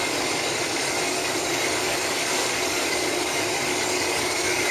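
Steady cabin noise inside a Boeing 767-400 as it taxis with its jet engines at idle: an even rush of engine and air noise with a faint steady whine.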